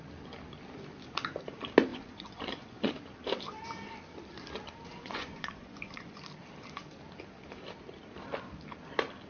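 Close-up eating sounds of a person biting into and chewing sauce-coated fried chicken wings: scattered sharp mouth clicks and bites over quiet chewing, the loudest bite a little over one and a half seconds in.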